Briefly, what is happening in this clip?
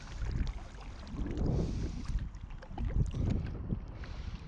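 Water splashing and lapping around a paddle board, with irregular knocks and low thumps against the board and wind on the microphone.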